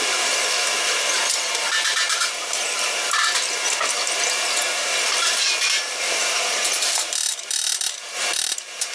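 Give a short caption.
Workshop noise of sheet-metal welding and fabrication: a dense, uneven run of crackling, clicking and scraping.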